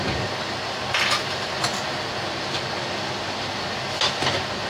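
Chicken pieces boiling in water in a metal wok: a steady bubbling hiss with a few sharp pops and clicks, a pair about a second in and another pair near the end.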